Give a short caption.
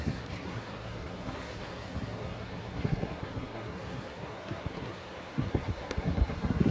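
Wind buffeting the phone's microphone outdoors over a steady low hum.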